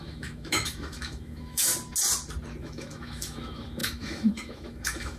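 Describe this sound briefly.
Table sounds of a meal being eaten: scattered light clicks and taps of spoons and forks on plates and glass serving bowls.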